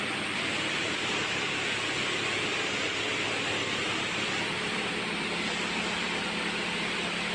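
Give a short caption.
Industrial vegetable washing machine running: water churning and splashing in its frothing wash tank, a loud, steady rushing noise over a low, steady machine hum.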